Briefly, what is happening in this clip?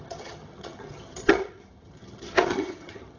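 Hard plastic heater casing being pulled apart and shifted on a table: irregular knocks and clatter.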